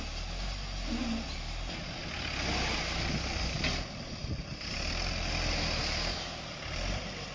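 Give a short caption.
Mahindra 575 DI tractor's four-cylinder diesel engine running, its speed rising and falling as it drives the hydraulics that tip a loaded trailer to dump soil.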